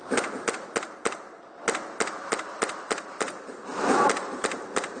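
Airsoft guns firing semi-automatic, about fourteen sharp pops at roughly three a second in three short strings, with brief pauses between them.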